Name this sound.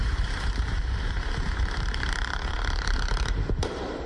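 vehicle engine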